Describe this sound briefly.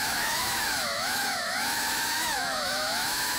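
GEPRC CineLog 35 cinewhoop's brushless motors and propellers whining in flight, loud and close, the pitch dipping and rising over and over as the throttle is worked through tight indoor turns.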